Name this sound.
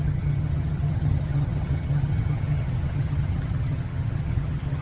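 ferry engine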